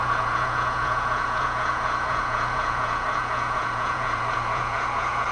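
HO-scale model train running along the track: a steady whir and hum from the locomotive.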